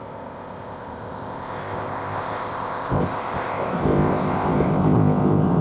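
Lockheed C-130 Hercules's four turboprop engines running as the aircraft rolls slowly along the runway after landing: a steady droning hum that grows louder from about one and a half seconds in.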